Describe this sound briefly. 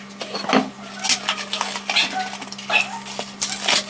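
Handling of a plastic-wrapped meat tray: sharp plastic clicks, crinkles and knocks as the tray is picked up and its film pulled, over a steady low hum.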